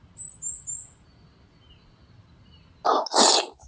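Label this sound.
person eating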